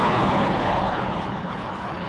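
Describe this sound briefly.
Outdoor ambience with a passing vehicle.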